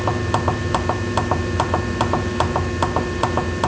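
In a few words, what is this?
push button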